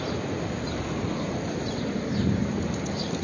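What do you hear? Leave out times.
A large flock of feral pigeons feeding, with a steady low murmur of cooing and wing flutters. Short, high chirps are scattered throughout.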